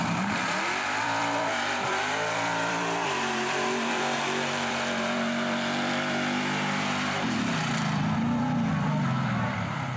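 Mud truck on tractor tires launching at full throttle: the engine revs up steeply, dips briefly about one and a half seconds in, then holds at high revs. In the last few seconds the revs rise and fall twice.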